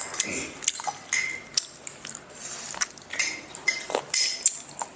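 Metal spoons clinking and scraping against small ceramic bowls and eggshells as people eat: a scatter of light, irregular clinks, several with a short high ring.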